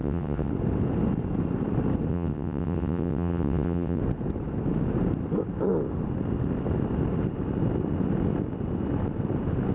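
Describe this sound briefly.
Wind rushing over the microphone of a Triumph motorcycle cruising at road speed, heard as a steady, dense low rumble mixed with the bike's running engine.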